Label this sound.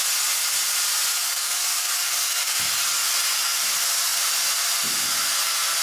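chainsaw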